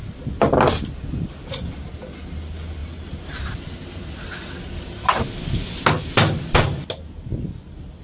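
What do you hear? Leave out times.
Steel pieces knocking and clattering as they are handled on a workbench: a flat steel plate and a square steel tube set against a welded hex-nut jig.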